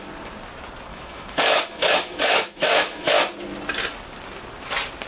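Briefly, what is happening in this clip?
Hand ratchet wrench tightening engine mount bolts.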